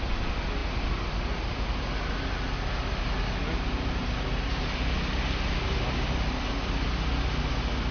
район Чертаново Северное, Москва, Россия - In a park near the Chertanovskaya metro station
Sitting on a bench in a park near the Chertanovskaya metro station. A snow melting machine is working and crows can be heard.
Центральный федеральный округ, Россия, 8 January 2022